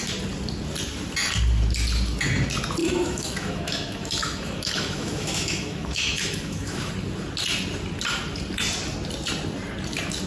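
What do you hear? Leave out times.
People chewing and biting food, eating by hand, with many short wet clicks and smacks.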